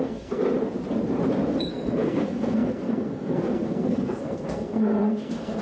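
Many chairs being shifted and scraped across a hard floor, a continuous clatter with knocks and a brief high squeak about one and a half seconds in.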